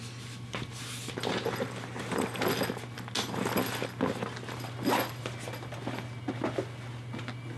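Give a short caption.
Objects being handled and packed into a bag: a run of irregular knocks, clunks and rustles.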